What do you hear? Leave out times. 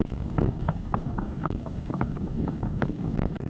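Underwater reef ambience heard through a submerged action camera.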